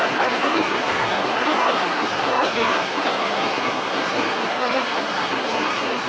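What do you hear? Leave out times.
Steady rushing of the Caracol Falls, a tall waterfall plunging off a cliff into a forested valley, with indistinct voices murmuring over it.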